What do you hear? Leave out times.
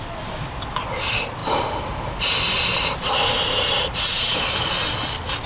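A person eating rice from a spoon, breathing out in four or five short, breathy hisses one after another, with a few light clicks of the spoon.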